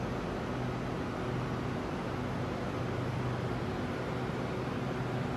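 Electric commuter train standing at the platform with its doors open, its air-conditioning and auxiliary equipment running with a steady hum and rush of air.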